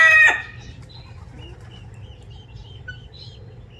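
The end of a rooster's crow, a loud drawn-out call that cuts off about half a second in. It is followed by faint, short, high peeping chirps.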